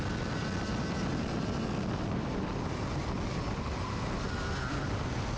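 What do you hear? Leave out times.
Junior Rotax kart's 125cc single-cylinder two-stroke engine heard onboard at racing speed, revving up in long rising sweeps and dropping back, several times over.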